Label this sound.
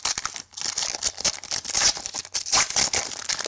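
card pack wrapper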